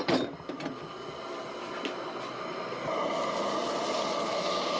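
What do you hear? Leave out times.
Garlic sizzling in oil in a skillet.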